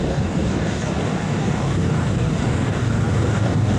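Steady background noise with a low motor-vehicle rumble that grows louder in the last second.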